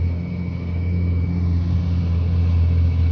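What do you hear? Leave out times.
Heavy trucks' diesel engines on a hill road.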